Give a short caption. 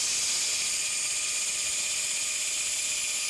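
2x72 belt grinder running over a 14-inch contact wheel with a steady whine.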